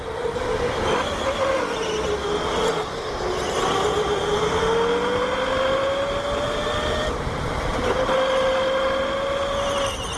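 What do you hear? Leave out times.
Electric go-kart at racing speed.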